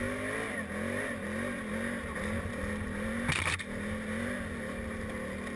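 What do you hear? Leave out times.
Can-Am Renegade 800 ATV's V-twin engine pulling at low trail speed, the throttle opening and closing, with several brief loud knocks and scrapes along the way.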